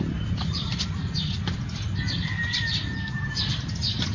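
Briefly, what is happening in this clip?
Outdoor ambience of small birds chirping in many short, repeated notes over a steady low rumble.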